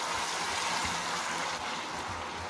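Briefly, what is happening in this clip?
Marinated chicken 65 pieces dropped into hot oil for deep-frying: the oil bursts into a loud, steady sizzle and bubbling the moment they go in.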